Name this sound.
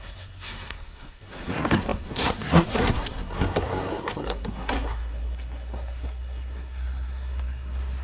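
vehicle engine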